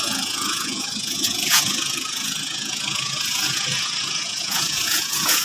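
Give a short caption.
A small motorboat's engine passing by.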